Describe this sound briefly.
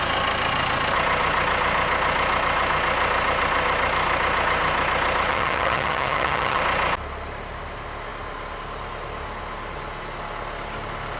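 Ford farm tractor's diesel engine running steadily while it works its front loader.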